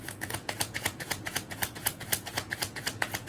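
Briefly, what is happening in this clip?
A large deck of tarot cards being shuffled by hand.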